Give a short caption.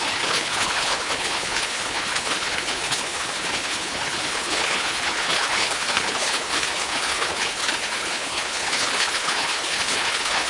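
Steady rain falling in a thunderstorm: an even hiss with many fine drop impacts.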